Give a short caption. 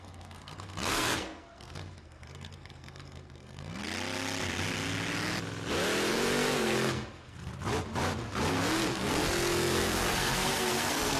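Monster truck engine revving hard in repeated full-throttle bursts, its pitch climbing in each burst and falling back between them.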